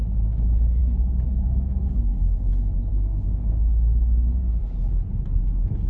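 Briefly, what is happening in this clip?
A car driving along a road: a steady low rumble of engine and tyre noise, with a faint steady engine hum above it and scattered faint ticks.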